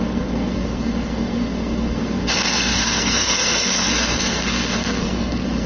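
Flux and molten solder sizzling under the hot tip of a Hakko FX-601 soldering iron as solder is melted onto a stained-glass seam. The sizzle starts suddenly about two seconds in and fades out near the end.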